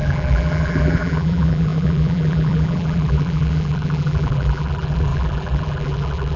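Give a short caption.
Cat 306 CR mini excavator's diesel engine running steadily while its hydraulics work the arm and tilting bucket.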